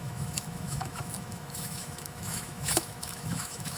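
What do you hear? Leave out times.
Kayak being paddled through shallow spring water: paddle splashes and water washing along the hull over a low steady rumble.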